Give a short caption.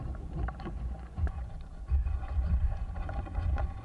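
Wind buffeting the mast-mounted camera's microphone on a small RC sailing yacht, with water splashing and rushing along the hull as it sails.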